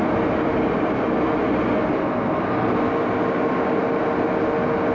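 Axelson gearhead lathe running: a steady, even machine drone with a constant tone in it, with no change in speed.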